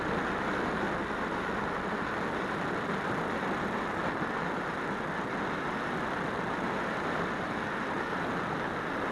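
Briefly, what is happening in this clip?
Steady rush of airflow over the microphone of a wing-mounted keychain camera on an RC glider in flight, even and unbroken, with a faint high steady whine.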